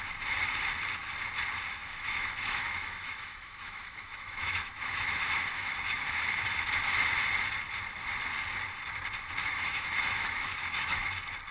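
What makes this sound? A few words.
wind noise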